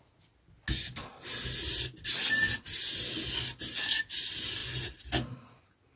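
Steel knife blade scraped back and forth along a wet Parkside 2-in-1 whetstone while sharpening: a run of about seven hissing scrapes, each roughly half a second long with short gaps, starting about half a second in and stopping about five seconds in.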